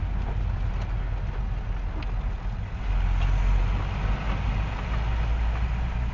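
Cab noise of a Toyota Land Cruiser HJ47 Troop Carrier on the move: a steady engine and road rumble that swells briefly about halfway through.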